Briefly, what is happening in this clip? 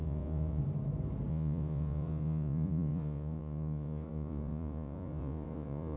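Hitachi Sumitomo crawler crane's diesel engine running under load as it works a dredging grab bucket, its pitch and loudness rising and falling with the operator's control movements.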